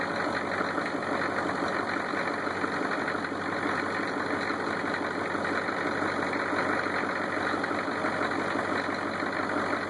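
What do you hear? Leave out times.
Peninsular Marine 6.5 turbo-diesel V8 idling steadily, warming up shortly after a cold start.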